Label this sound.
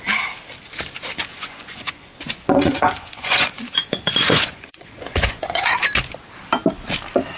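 clatter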